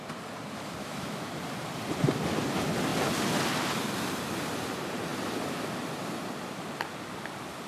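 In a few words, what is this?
ocean waves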